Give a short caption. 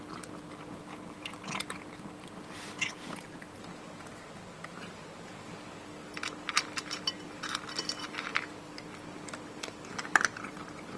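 A cat eating from a stainless steel bowl.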